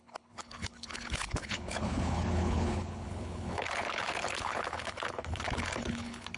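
Car tyre rolling over brittle objects on asphalt and crushing them: a run of sharp cracks and dense crackling, loudest about halfway through, over a low rumble from the car.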